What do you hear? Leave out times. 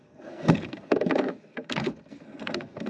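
Irregular knocks, clicks and scrapes of fishing gear being handled aboard a plastic fishing kayak.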